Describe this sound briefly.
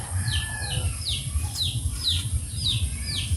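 Birds chirping rapidly and without pause, over a steady low rumble.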